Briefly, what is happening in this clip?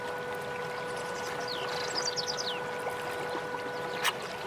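A white Java sparrow chirping.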